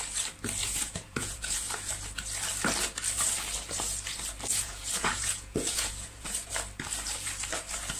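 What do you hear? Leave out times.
Wooden spoon stirring an olive-oil and spice marinade in a plastic bowl.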